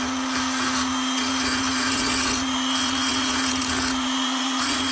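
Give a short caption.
Parkside PGS 500 A1 die grinder running with a steady high whine while its pink grinding stone deburrs and chamfers the angle-grinder cut on a metal bar, with a gritty grinding noise. The pitch wavers and dips as the stone bites, the motor slowing under contact.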